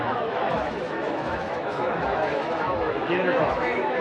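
Overlapping chatter of many voices at once, a steady hubbub of photographers and bystanders with no single voice clear.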